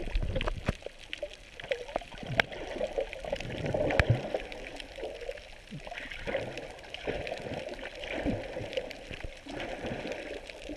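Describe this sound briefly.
Underwater sound of bubbles and churning water around a submerged camera, with irregular crackles and gurgles from swimmers moving in the water near the surface.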